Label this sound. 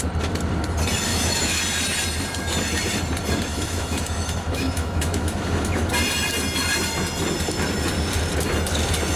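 freight train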